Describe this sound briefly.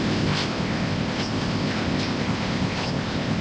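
Broccoli and cauliflower floretting machine and its outfeed belt conveyor running.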